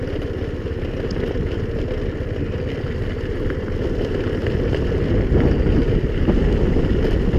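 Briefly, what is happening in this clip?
Honda scooter's small engine running while riding on a rough unsealed road, with scattered knocks and rattles.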